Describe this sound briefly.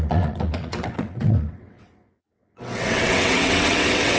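A few knocks and clatters.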